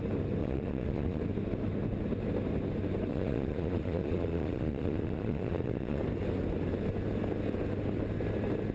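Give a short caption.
Snowmobile engine running at speed with a steady drone, under a constant rush of noise.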